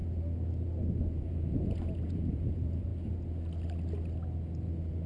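Water lapping and lightly splashing around a float tube as swim fins kick at the surface, over a steady low rumble.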